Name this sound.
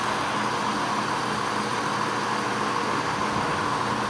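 train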